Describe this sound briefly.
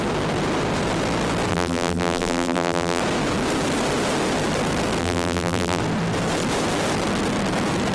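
Husqvarna Vitpilen 701's single-cylinder engine running under way, its revs stepping up and down several times, with wind rush over the microphone. The recording is very loud throughout.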